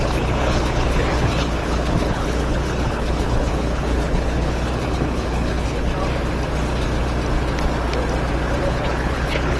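A motor vehicle's engine idling: a steady, even low hum that does not change.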